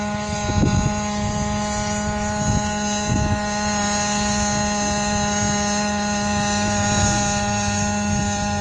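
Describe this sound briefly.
Eirobotix D130 X4 quadcopter's electric motors and propellers whining steadily in flight, several tones held at a constant pitch, with occasional low wind buffeting on the microphone.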